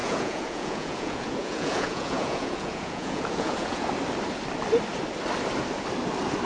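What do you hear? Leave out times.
Water splashing and sloshing as many people wade through a shallow pond, plunging conical bamboo basket traps into it, with wind on the microphone.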